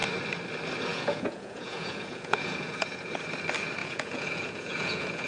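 Microfilm reader running with a steady high whine as the film winds, with scattered sharp clicks from the machine's controls and mechanism.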